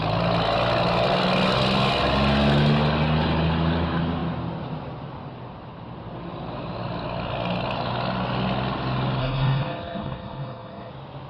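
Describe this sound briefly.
Scania R420 truck's 12-litre straight-six diesel pulling away hard, its engine note rising through the gears.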